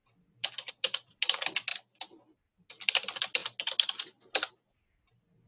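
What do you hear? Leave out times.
Typing on a computer keyboard in quick bursts of keystrokes.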